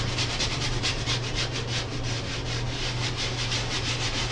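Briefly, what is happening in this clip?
Paintbrush scrubbing oil paint onto a canvas in quick back-and-forth strokes, a fast, even rasping rhythm, over a low steady hum.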